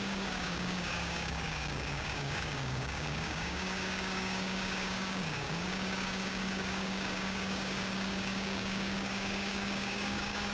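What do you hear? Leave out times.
Enduro laydown kart's two 100cc two-stroke engines running at high revs in a race, a loud steady drone. The pitch sags and comes back a few times.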